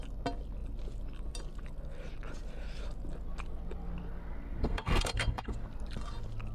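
Close-up eating sounds from rice and dal mixed by hand on a steel plate: wet squishing of the food, fingers clicking against the steel, and mouth sounds as handfuls are eaten, with a louder burst about four and a half seconds in.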